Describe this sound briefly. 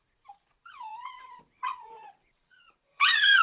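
A puppy crying.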